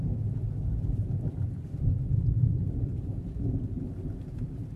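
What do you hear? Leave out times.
Thunderstorm.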